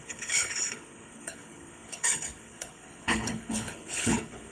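Utensils clinking and knocking against a ceramic bowl: a handful of separate short clinks, the loudest about half a second in.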